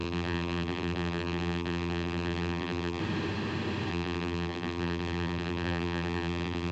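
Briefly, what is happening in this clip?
Heavy diesel engines of a concrete mixer truck and excavator running steadily.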